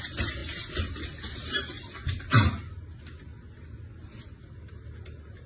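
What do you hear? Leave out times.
A husky-type dog vocalizing in several bouts of high-pitched, squeaky yowls and whines that rise and fall in pitch, over a low steady hum.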